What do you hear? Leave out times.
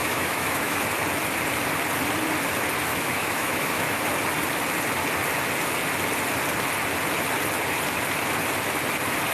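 Heavy rain falling steadily, with runoff pouring in streams from a roof edge and splashing below.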